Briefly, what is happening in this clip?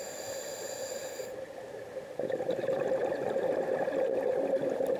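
A scuba diver breathing through a regulator underwater: a short hissing inhale.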